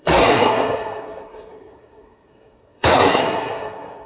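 Two rifle shots from a Smith & Wesson M&P15 AR-15-style rifle, about three seconds apart. Each crack rings out and dies away over about a second and a half in the hard-walled echo of an indoor range.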